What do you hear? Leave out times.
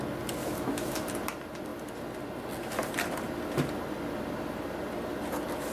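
Sony VAIO laptop being handled.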